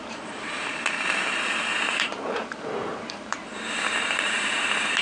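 Two quiet draws on a Joyetech Exceed Edge pod vape while it is on charge, each a soft hiss of air through its narrow mouth-to-lung air hole lasting about a second and a half, with light clicks of handling between them: a test of whether it fires in pass-through mode while charging.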